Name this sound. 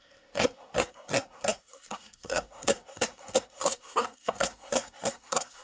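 knife chopping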